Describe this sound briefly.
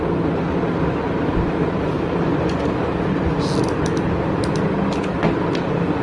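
Steady droning background hum.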